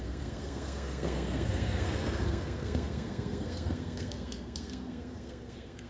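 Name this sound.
background noise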